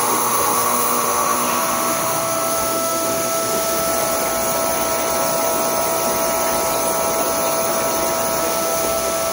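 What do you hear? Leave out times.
Steady electrical hum, a few fixed tones over a low even hiss.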